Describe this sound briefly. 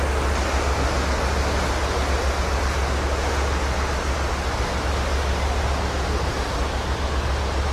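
Car ferry's propeller wash churning and rushing behind the stern as the ship pulls away from the dock, a steady loud wash of water over a low rumble.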